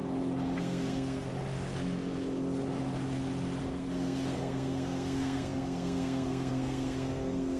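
Jet ski engine running steadily at speed, an even drone with several steady tones, over rushing water and wind on the microphone.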